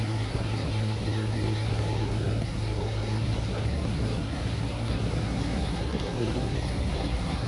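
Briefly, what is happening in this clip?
Cessna 172P's four-cylinder piston engine and propeller droning steadily, heard inside the cabin during the approach to landing.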